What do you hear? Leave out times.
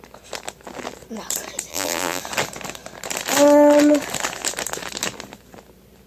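Plastic soft-bait package crinkling and tearing as it is pulled open by hand.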